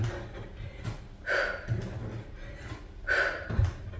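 A woman's sharp, forceful exhales, one with each kickboxing strike, coming about every two seconds. A soft low thump comes near the end.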